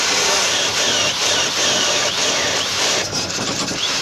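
Corded electric hand drill mounted in a drill-press stand, turning an 18 mm twist bit that is cutting into steel sheet. It makes a steady cutting noise with repeated short squeaks from the bit, easing off briefly about three seconds in.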